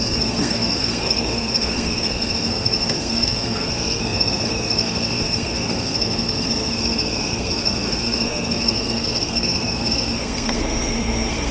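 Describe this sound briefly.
Crickets trilling steadily in a night-time chorus, one high pitch and one lower pitch going on together without a break. A few faint clicks sound here and there.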